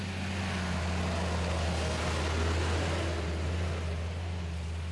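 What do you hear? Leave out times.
UAZ-452 minibus engine droning steadily as the van drives over snow, with tyre and road noise.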